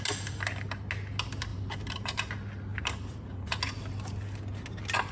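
Irregular light metal clicks and taps from a wrench and a steel bracket as a 10 mm nut is undone and the bracket is worked off the engine's thermostat housing.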